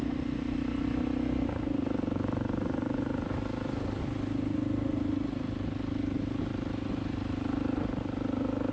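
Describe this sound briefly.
Kawasaki KLX dirt bike's single-cylinder four-stroke engine running steadily while under way.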